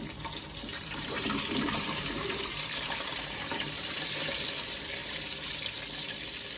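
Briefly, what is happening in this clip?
Fish shallow-frying in hot oil in a steel kadai, a steady sizzle.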